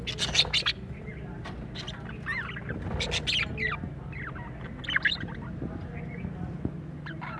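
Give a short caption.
Budgerigars chattering, with many short squawks and chirps in quick, irregular succession over a low steady hum.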